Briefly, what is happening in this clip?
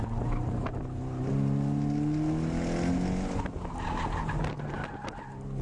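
2015 Subaru BRZ's 2.0-litre flat-four engine, heard from inside the cabin, being driven hard through an autocross course.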